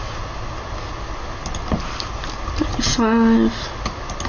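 Scattered clicks of a computer mouse and keyboard as a setting is edited: a few sharp clicks about two seconds in and again near the end. About three seconds in, a voice gives a short hummed 'mm'.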